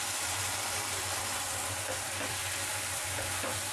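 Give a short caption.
Sliced onions and capsicum sizzling in hot oil in a frying pan, with a spatula scraping and clicking against the pan as they are stirred.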